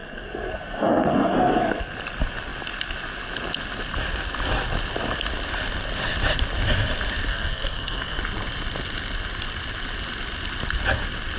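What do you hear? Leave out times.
Underwater ambience picked up by a submerged camera.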